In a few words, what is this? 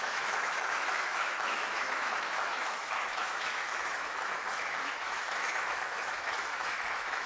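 applause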